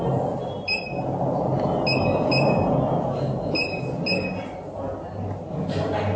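Balaji BBP billing machine's keypad beeping as its keys are pressed to scroll a menu list: five short, high beeps, spaced about half a second to a second apart.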